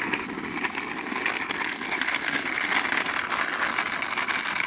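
Small hard wheels of a child's ride-on flicker swing car rolling over rough asphalt: a steady gritty rumble.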